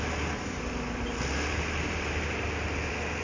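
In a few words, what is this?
vehicle engine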